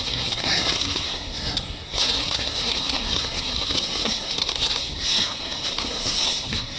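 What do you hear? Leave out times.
Downhill mountain bike descending a rough, stony dirt trail: constant wind rush on the microphone with continual clatter and rattling of tyres and frame over stones and bumps.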